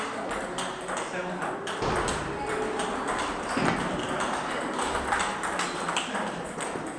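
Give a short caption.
Table tennis balls clicking off paddles and bouncing on tables in rallies, the close match's hits mixed with the ball clicks of other games around the hall, over steady background chatter.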